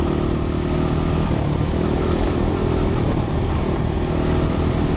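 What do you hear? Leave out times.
Honda CRF100F dirt bike's single-cylinder four-stroke engine running on a trail ride, its pitch rising and falling as the throttle is worked, with wind and trail noise on the bike-mounted microphone.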